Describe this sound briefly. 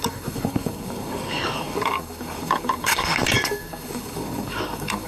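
Clicks and knocks of a landing net and fishing gear against a plastic kayak deck while a netted largemouth bass is brought aboard.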